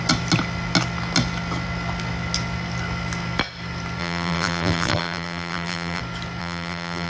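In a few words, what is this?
crispy pork skin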